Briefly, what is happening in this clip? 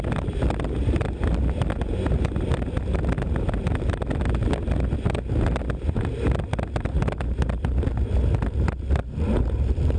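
Racing hydroplane's Alfa Romeo Autodelta 2.5 V6 running under way, heard from the bow under a heavy rush of wind and water.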